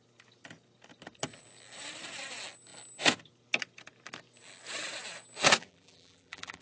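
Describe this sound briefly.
Cordless drill/driver with a socket spinning down the plastic air box cover bolts in three short runs, each with a high motor whine, between sharp clicks and knocks of the tool and plastic cover.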